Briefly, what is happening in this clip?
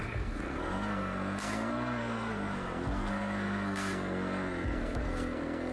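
Green Kawasaki dirt bike's engine revving up and down again and again as it climbs a rutted dirt trail, with several sharp knocks as the bike hits bumps.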